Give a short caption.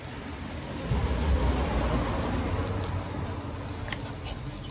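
Beef sizzling on a small tabletop barbecue grill, a steady frying hiss with a few sharp pops.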